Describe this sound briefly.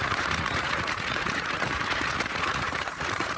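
Wind rushing over the microphone and water hissing and splashing along the hull of a small aluminium fishing boat running fast on open sea.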